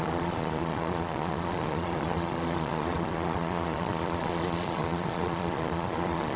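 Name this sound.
engine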